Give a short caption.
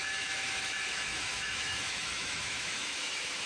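Passing train's wheels running on the rails, its noise fading steadily as it moves away, with a faint high ringing over the rumble.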